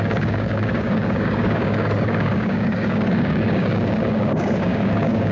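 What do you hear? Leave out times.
Large helicopter hovering low, its rotor and engines making a steady, loud drone with a constant low hum.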